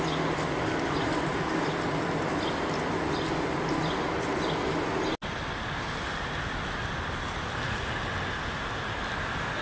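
City street ambience: a steady low rumble of traffic and machinery, with faint short ticks through the first half. The sound cuts out for an instant about five seconds in and resumes as a steadier rumble.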